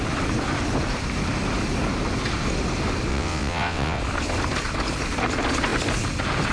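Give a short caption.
Wind buffeting the microphone during a fast mountain-bike descent, mixed with the tyres rumbling over dry, rocky dirt.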